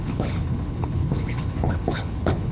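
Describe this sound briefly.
Dry-erase marker writing on a whiteboard: a run of short, irregular taps and strokes as the symbols are written out.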